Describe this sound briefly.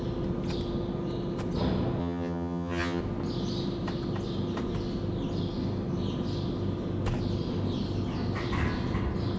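Hoof knife paring horn from a cow's claw: scattered short scraping cuts and knocks.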